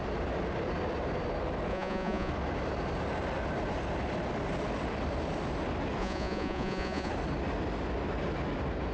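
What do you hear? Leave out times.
Freight cars of a mixed freight train rolling steadily across a steel girder bridge: a continuous loud rumble of wheels on rail with clickety-clack. Thin, high wheel squeals come and go.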